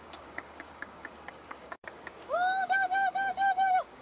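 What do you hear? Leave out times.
Dogs and puppies feeding.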